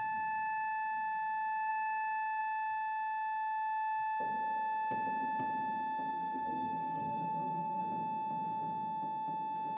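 Pump organ (harmonium) holding one steady high reed note as a drone. About four and a half seconds in, a low rushing noise comes up under it, with a few faint clicks.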